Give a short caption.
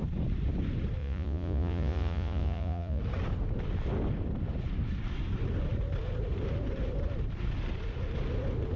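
Wind buffeting an action camera's microphone during a ski run, a heavy steady rumble mixed with the hiss of skis sliding on snow.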